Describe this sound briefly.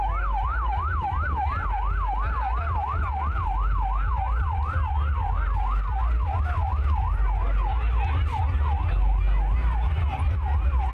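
Fire truck siren sounding a fast yelp.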